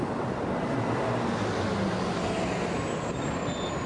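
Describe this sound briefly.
Articulated Nova Bus LFS diesel city bus idling at a curbside stop, over a steady rumble of street traffic.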